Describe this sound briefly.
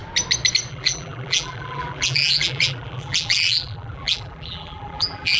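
Fischer's lovebirds chirping: many short, sharp, high calls, some single and some in quick runs, at irregular intervals, over a faint steady low hum.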